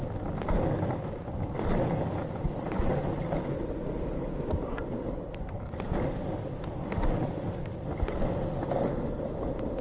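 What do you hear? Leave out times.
Longboard wheels rolling over tarmac: a steady rumble with scattered small clicks and knocks from bumps in the road surface.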